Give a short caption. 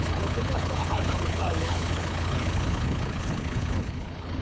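Tractor engine idling steadily with a low hum behind a hitched seed drill.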